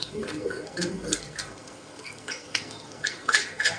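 Metal spoon tapping and scraping against a small stainless-steel bowl as spice powder is knocked out of it into a kadai: a run of light clinks and clicks, quicker and sharper near the end.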